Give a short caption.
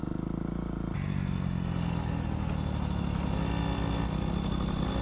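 Dirt bike engine running steadily at low speed.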